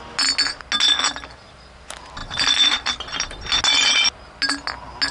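Empty glass beer bottles clinking and clattering against one another as they are tossed onto a pile: a string of sharp clinks with a bright ringing after them, thickest about two and a half and four seconds in.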